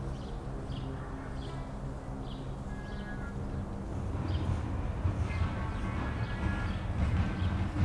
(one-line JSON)
{"title": "Weststraße, Schkeuditz, Deutschland - about occupation of public acoustical space", "date": "2018-02-12 15:25:00", "description": "Zeitiger Nachmittag nahe dem Stadtzentrum Schkeuditz. Vögel, Mülltonnen, Flugzeug, Autos, Straßenbahn, Menschen, Blutooth-Beschallung etc.\nAufgenommen während eines Soundwalks im Rahmen eines Workshops zur Einführung in die Klangökologie am 12.Februar 2018 mit Lea Skubella und Maxi Scheibner.\nZoom H4n + Røde NT5.", "latitude": "51.40", "longitude": "12.22", "altitude": "115", "timezone": "Europe/Berlin"}